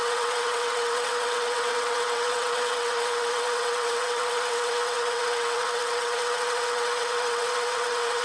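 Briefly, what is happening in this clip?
Metal lathe running under power while a carbide insert turns a taper on a steel workpiece: a steady motor hum with machining noise.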